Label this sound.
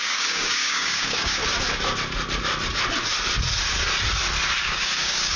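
trowel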